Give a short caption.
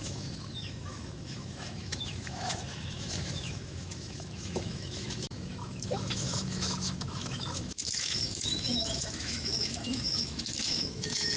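Wilted leaf wrapping rustling and crinkling as a cooked chicken parcel is opened by hand, over an outdoor background with a few faint chirps.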